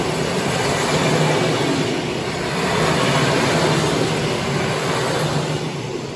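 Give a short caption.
PKP EN57FPS electric multiple unit running on the tracks.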